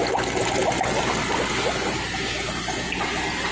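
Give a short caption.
Aquarium water bubbling and trickling.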